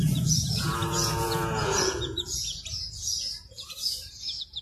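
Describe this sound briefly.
Young chicks peeping rapidly and continuously.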